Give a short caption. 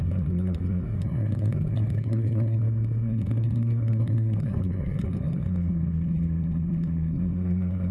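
ATV engine running under way.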